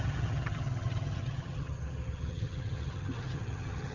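Low, rapidly fluttering rumble of a moving road vehicle, easing off gradually.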